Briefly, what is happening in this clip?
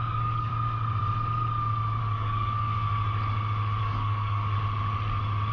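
Motorboat engine running steadily at speed.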